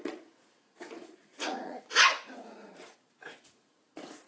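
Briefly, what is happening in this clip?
Nine-week-old West Highland white terrier puppy barking in runs of short, sharp barks.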